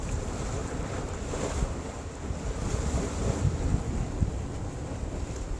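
Sea surf washing against a rocky shore: a steady hiss of small waves that swells up twice, about two and three seconds in, with wind rumbling on the microphone underneath.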